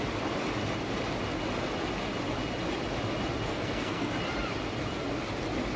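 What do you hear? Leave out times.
Fast spring-fed water rushing and churning along a stone garden channel, an even, unbroken rush.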